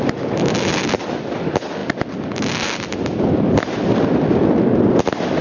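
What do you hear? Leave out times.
Hestia Super Effect 36-shot consumer firework battery (cake) firing: launch thumps and bursts follow one another quickly, with no break.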